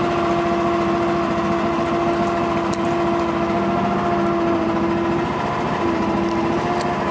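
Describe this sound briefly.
Lobster boat's engine running steadily, a constant droning hum with a whine that holds the same pitch throughout.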